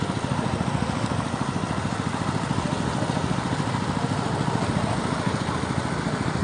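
Engine of a farm machine running steadily, with a rapid, even pulsing throb.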